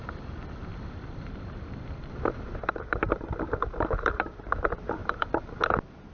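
A steady low rumble, then a run of sharp, irregular clicks and knocks lasting about three seconds. The loudest knock comes just before the sound cuts off abruptly.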